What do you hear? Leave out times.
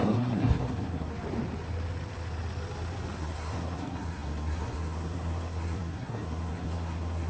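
Diesel engines of a Caterpillar excavator and a Hino Ranger dump truck running steadily, the truck growing louder as it drives close by and pulls into place.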